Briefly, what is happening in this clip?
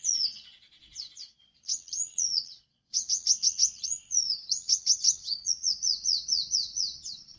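A songbird singing: loud, high-pitched chirps and quick trills of falling notes, repeated in short phrases with brief pauses, over a steady high buzz.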